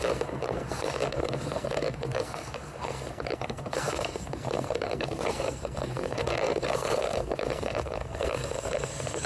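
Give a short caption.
Rough scraping and crackling noise from a bicycle ride picked up on the camera's microphone, full of irregular clicks and rattles.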